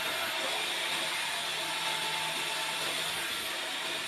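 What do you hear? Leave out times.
Large vertical band sawmill running and cutting lengthwise through a bark-covered timber block: a steady hiss over a steady low hum.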